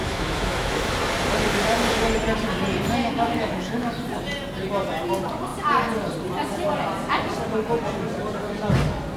Velissariou, Corfu, Greece - Velissariou Square - Πλατεία Βελισσαρίου
Locals chatting. A motorbike's engine in the background.
Kerkira, Greece, 17 April 2019